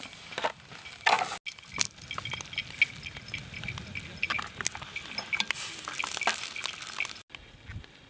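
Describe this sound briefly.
Food frying in a wok, with hissing and metal tongs clinking against the pan.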